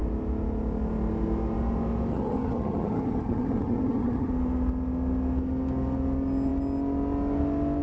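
BMW E46 M3 CSL's 3.2-litre S54 straight-six, heard from inside the cabin, pulling hard in one gear down a straight, its pitch rising steadily with no gear change. The sound cuts in just after the start.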